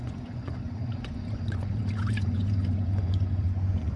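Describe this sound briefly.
A steady low engine drone that grows gradually louder, with scattered light clicks and taps of handling over it.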